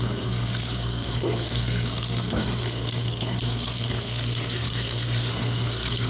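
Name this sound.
faucet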